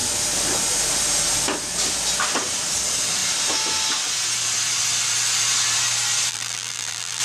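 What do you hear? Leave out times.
Wood-Mizer WB2000 wide band sawmill running, its wide band blade sawing through a log with a steady high hiss.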